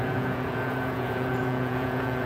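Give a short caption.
Steady mechanical hum with several steady tones and no rise or fall, from a source that is not seen.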